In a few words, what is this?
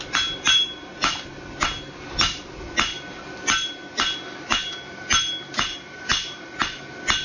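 hammer on anvil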